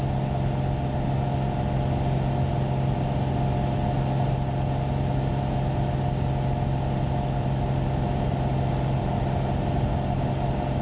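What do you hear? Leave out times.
Single-engine light aircraft's piston engine and propeller droning steadily in cruise: a constant low hum with no change in pitch or level.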